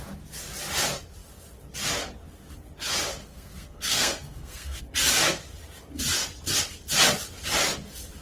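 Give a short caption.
Hands rubbing dry couscous grains together in a wooden bowl, working a little oil into them.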